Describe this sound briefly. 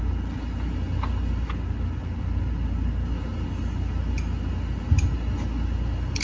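A steady low background rumble.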